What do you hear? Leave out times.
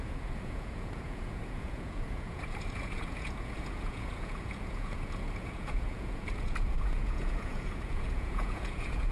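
Kayak being paddled along a river.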